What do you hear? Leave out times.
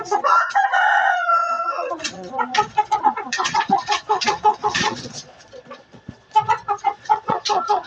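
A flock of chickens clucking busily and continuously.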